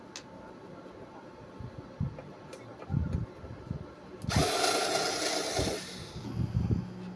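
Small cordless electric screwdriver running for about a second and a half, backing a screw out of the metal case of a portable power station that is being opened. A few short knocks of handling come before it.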